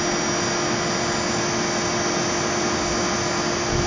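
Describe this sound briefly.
Two Daikin E-series inverter air-conditioner outdoor units running side by side with their casings removed, propeller fans turning.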